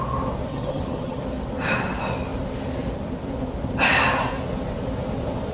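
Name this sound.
breathing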